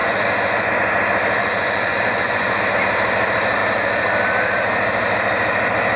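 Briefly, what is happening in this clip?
British Rail Class 56 diesel-electric locomotive's 16-cylinder engine running steadily as the locomotive moves slowly past.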